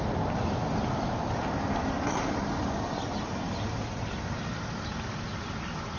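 Distant motor vehicle engine rumble, steady and slowly fading, with one faint click about two seconds in.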